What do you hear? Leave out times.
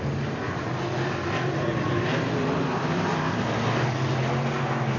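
Dirt late model race cars with steel-block V8 engines running on the track: loud, continuous engine noise whose pitch keeps rising and falling.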